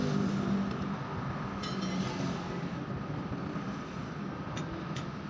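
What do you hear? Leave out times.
Steady mechanical rumble, with a few light metallic clicks and taps from small steel parts being handled.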